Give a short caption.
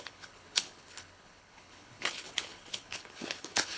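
Blue painter's tape being pulled off the roll and wrapped on by nitrile-gloved hands: scattered sharp ticks and crackles of the tape peeling and sticking.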